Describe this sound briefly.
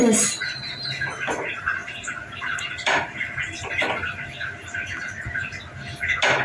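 Scattered light knocks and clinks of a steel batter bowl and ladle against a dosa pan and gas stove, over a steady hiss.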